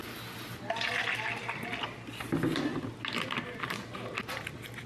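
Clicks and rustles of hands and a coat sleeve moving close to the microphone while a plastic bottle is handled, with faint voices in the room.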